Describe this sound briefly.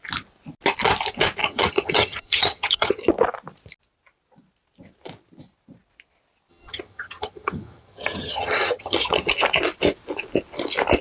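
Close-miked mouth sounds of a person eating.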